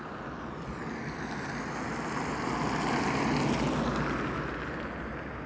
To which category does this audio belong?
Soundscapes > Urban